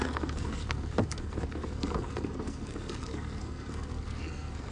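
Water against a fishing kayak's hull, with wind rumbling on the microphone and a few light knocks, the clearest about a second in.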